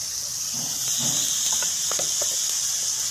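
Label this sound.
frying food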